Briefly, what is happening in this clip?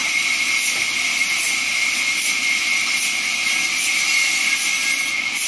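Large vertical band saw running steadily, its blade cutting through a wooden slab with a continuous high whine and hiss.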